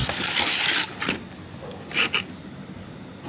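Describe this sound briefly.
A clear plastic tray of lipstick tubes and its cardboard box being handled: irregular clicks, taps and plastic rustles.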